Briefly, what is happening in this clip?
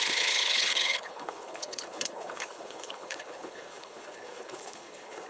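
Workshop handling sounds.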